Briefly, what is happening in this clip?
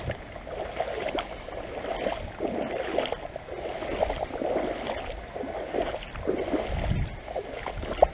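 Shallow river water running and rippling close to the microphone.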